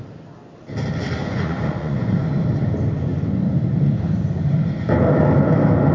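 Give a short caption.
A thud.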